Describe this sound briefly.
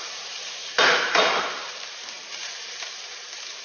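Sliced red onion and garlic dropping into hot cooking oil in a nonstick pan.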